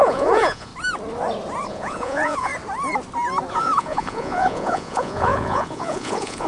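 A litter of young puppies whimpering and squeaking, many short rising-and-falling cries overlapping one after another, as they crowd under their standing mother to nurse.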